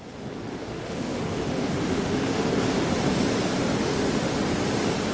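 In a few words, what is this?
ocean waves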